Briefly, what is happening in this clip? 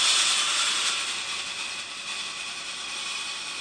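Tefal Express Anti Calc steam generator iron releasing steam in vertical steaming mode.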